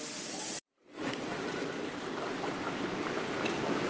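Fog machine jetting out a loud, steady hiss that cuts off abruptly a little under a second in. After a brief silence, a softer steady rushing noise follows.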